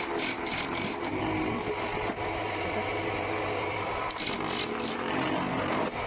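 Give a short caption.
Electric wood lathe running steadily while a hand-held chisel cuts grooves into the spinning wooden workpiece.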